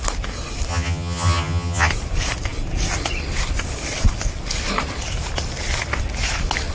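Footsteps and rustling through grass on an earthen path, with scattered light crunches and one sharp low thump about four seconds in.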